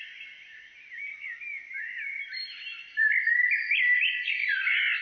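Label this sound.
bird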